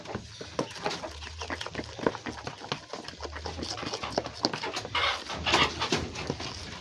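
Wooden spoon beating thick cake batter in a plastic bowl: an irregular run of soft clicks and scrapes.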